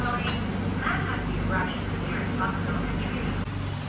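A steady low mechanical hum, with indistinct voices over it.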